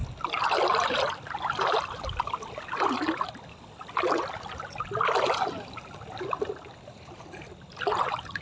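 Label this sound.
wading footsteps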